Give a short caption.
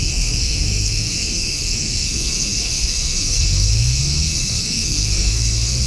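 Steady high-pitched chorus of insects.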